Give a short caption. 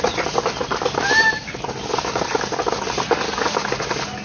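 Ducks and geese feeding from a tray: a dense, rapid patter of bills pecking and dabbling at the feed, with a short call or two from the birds.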